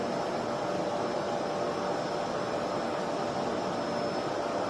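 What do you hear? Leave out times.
Electrolux Precision bagless upright vacuum cleaner running loudly and steadily as it is pushed back and forth over a thick shag rug, its motor holding a steady whine.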